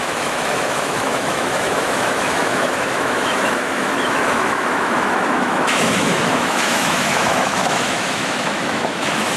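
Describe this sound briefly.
Water from a broken water main gushing and bubbling up through the road surface, a steady rushing.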